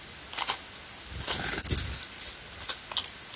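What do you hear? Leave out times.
Dark-eyed juncos giving a few short, high call notes.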